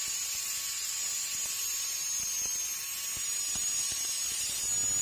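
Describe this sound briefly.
Electric angle grinder running under load, its disc grinding the steel of a forklift's cracked tilt cylinder: a steady high whine that wavers slightly, over a continuous rasping grind.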